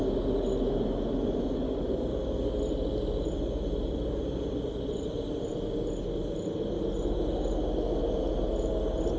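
Steady low wind rumble with a continuous high cricket trill over it and short, scattered high chirps.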